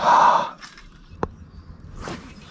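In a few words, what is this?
fishing cast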